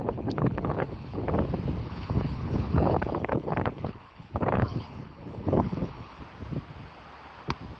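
Wind buffeting the microphone in gusts, heaviest in the first half and easing off later, with a few sharp clicks, the clearest about seven and a half seconds in.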